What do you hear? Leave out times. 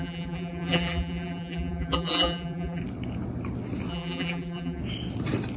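A metal fork cutting into a frittata and clinking against a ceramic plate.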